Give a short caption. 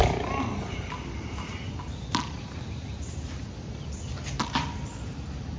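Small rubber handball being slapped by hand, bouncing on concrete and smacking a cinder-block wall during rallies.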